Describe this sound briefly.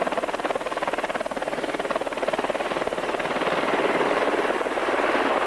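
Sikorsky S-64 Skycrane heavy-lift helicopter overhead, its rotor and twin turbine engines running with a steady, loud noise.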